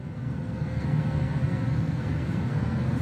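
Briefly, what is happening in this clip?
Steady low road and engine noise inside the cabin of a moving Opel car.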